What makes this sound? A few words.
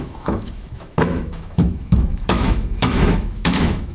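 washers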